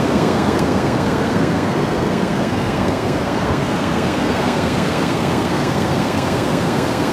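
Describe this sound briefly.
Surf breaking on a sandy beach: a steady, even wash of waves.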